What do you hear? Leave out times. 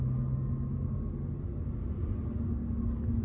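Porsche 986 Boxster's flat-six engine heard from inside the cabin while driving.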